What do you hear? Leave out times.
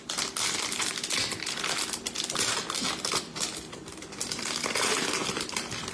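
A Topps Chrome trading card pack's wrapper being torn open and crinkled by hand.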